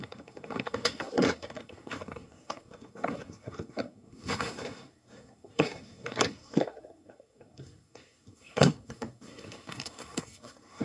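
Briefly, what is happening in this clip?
Plastic Lego bricks clicking and snapping together by hand during a build, with many irregular sharp clicks and some rustling of pieces.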